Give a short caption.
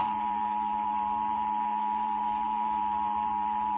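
Emergency Alert System broadcast signalling.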